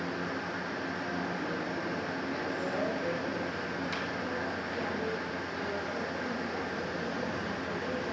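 Steady classroom room noise: a constant rushing hum with faint, indistinct voices underneath and a small tick about four seconds in.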